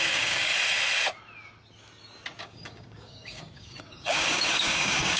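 Cordless drill-driver running twice, each time for about a second and a half, backing out the screws that hold a steel server's front grille panel. Light clicks and taps come between the two runs.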